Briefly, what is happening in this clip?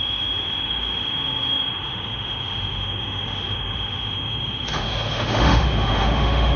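A dashboard warning buzzer sounds a steady high beep.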